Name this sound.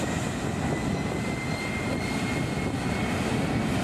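jet engine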